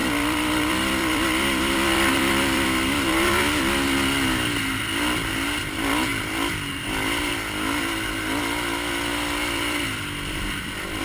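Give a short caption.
Polaris Outlaw race quad's engine being ridden hard over whoops.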